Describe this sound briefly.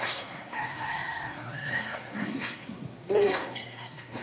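Workshop noise around a log splitter.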